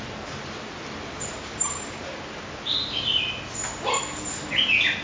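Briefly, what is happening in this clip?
Border Collie puppies whimpering: several short, high-pitched squeaks spread through the clip, a couple of them close together.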